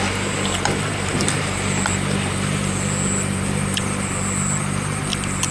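An engine running steadily in the background, a low even drone, with a few sharp clicks of a metal spoon against a bowl.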